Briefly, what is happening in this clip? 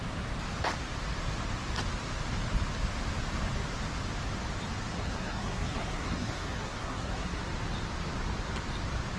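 Steady outdoor background noise, strongest at the low end.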